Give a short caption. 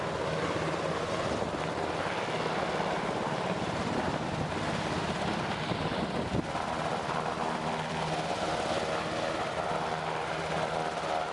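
UH-60 Black Hawk helicopter hovering low: a loud, steady din of rotor noise and turbine whine.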